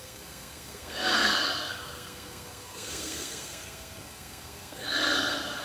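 A woman taking slow, deep breaths, soft and airy, three breath sounds about two seconds apart: calming breaths, in as if smelling a flower and out as if blowing out a candle.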